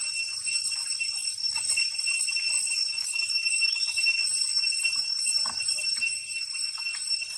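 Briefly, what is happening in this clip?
Steady high-pitched drone of insects, with a few faint splashes of water from a baby long-tailed macaque swimming in the pond.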